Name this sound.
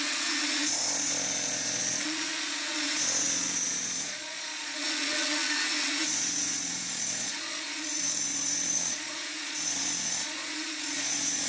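demolition hammer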